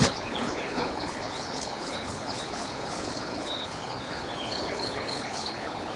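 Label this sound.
birds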